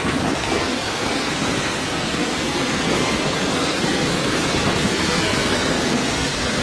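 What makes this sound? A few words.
rain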